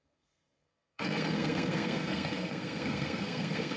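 Loud random noise from the left channel of an Auna CD-708 amplifier, coming through its speaker and starting abruptly about a second in. The noise keeps on with the main amplifier's input unplugged, so the fault lies in the power amplifier stage. The owner guesses the cause is its parallel bridge circuit of D1875 chips (LM1875 copies), which he thinks is unstable.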